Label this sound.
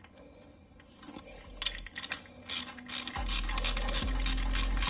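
ratchet wrench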